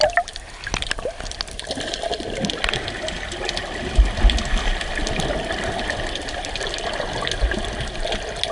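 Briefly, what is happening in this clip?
Water trickling steadily, with a few sharp knocks scattered through.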